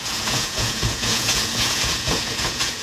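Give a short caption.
Beaten eggs sizzling in a hot wok as they are stirred into a scramble, with the occasional scrape of the spatula against the pan.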